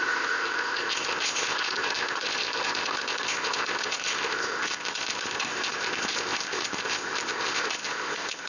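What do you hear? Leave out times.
Worm-drive hose clamps on a fuel tank's filler hoses being tightened with a driving tool: a steady run of rapid, uneven mechanical clicks.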